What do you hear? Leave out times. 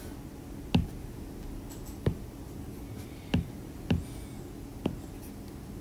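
Stylus tapping on a tablet's glass screen while a handwritten label is erased and rewritten: about eight sharp, separate clicks, irregularly spaced.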